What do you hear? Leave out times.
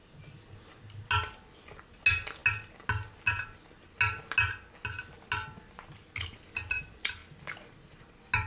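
A fork clinking and scraping against a serving dish as food is picked up: many short ringing clicks at irregular intervals, heard close up.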